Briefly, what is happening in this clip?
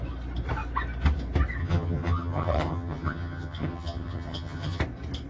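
Handling noise from a phone held against a cotton shirt: fabric rubbing and many small clicks.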